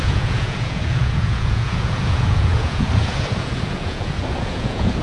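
Wind buffeting the microphone over the steady rush of sea water past a sailing catamaran under way.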